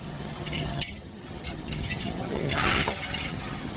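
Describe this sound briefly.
Factory workshop noise: a steady machine hum and hiss, with occasional clicks and clinks of stainless steel recessed drawer pulls being handled on the workbench.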